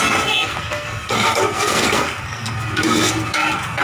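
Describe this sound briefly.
A steel ladle and spoon clink and scrape against steel bowls and a large aluminium pot, in a run of sharp clatters while chickpeas are scooped and stirred. Road traffic hums behind.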